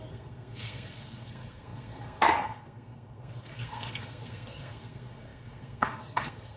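Kitchen tap water running onto sago pearls in a stainless steel mesh strainer as they are rinsed, with sharp clinks: the loudest about two seconds in, two more close together near the end.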